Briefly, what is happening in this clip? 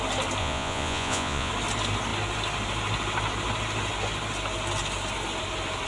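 Truck engine running heard from inside the cab as it drives slowly over a rough rocky track, its pitch rising and falling with the throttle, with scattered knocks and rattles from the cab over the bumps.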